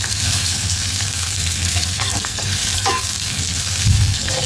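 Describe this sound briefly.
Sliced onion, garlic and ginger sizzling in hot oil in a small pot, stirred with a ladle that scrapes and taps against the pot.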